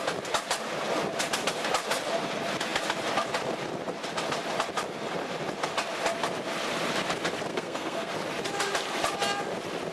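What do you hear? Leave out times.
Diesel-hydraulic locomotive hauling a passenger train at speed, heard from a carriage window just behind it: a steady rush of running noise with rapid clicking of wheels over rail joints and a steady whine from the locomotive.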